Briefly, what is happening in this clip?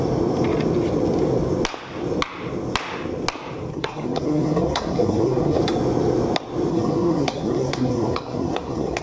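A hammer dishing a hot sheet-metal wok blank into a hollow in a wooden stump.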